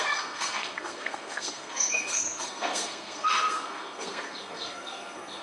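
39-day-old puppies suckling at their mother: a run of wet smacking and snuffling clicks, heaviest early on and about three and a half seconds in, with a few short high chirps over it.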